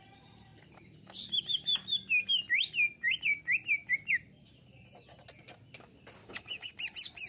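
Greater green leafbird (cucak ijo) singing: a rapid run of loud, sharp whistled notes, about five a second, from about one and a half seconds in, then a second, higher run starting near the end.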